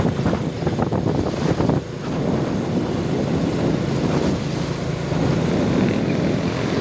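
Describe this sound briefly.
Steady engine drone and road noise from riding a motorbike through town traffic, with other motorbikes passing.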